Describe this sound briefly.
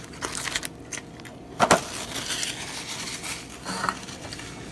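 Close handling noise of a fried chicken sandwich and its plate: crinkly rustles and small clicks.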